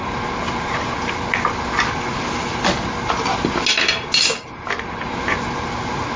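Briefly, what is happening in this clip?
Small metal parts and hand tools clinking as they are handled.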